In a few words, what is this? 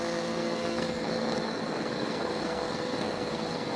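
motorcycle engine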